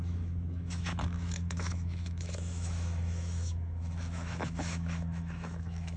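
A book page being turned by hand: a short burst of paper rustling and crackling about half a second in, then a few lighter handling rustles, over a steady low hum.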